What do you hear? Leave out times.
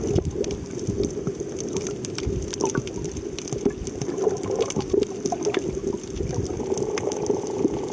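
Muffled underwater sound picked up by a submerged camera: bubbling and water rushing against the housing, over a steady hum, with scattered small clicks.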